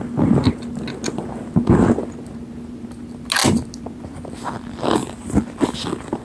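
Handling noises at a rifle on a shooting bench: rustling and crunching with a few small clicks, and one sharp click about three seconds in.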